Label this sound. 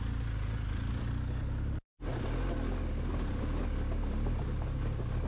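motorcycle engine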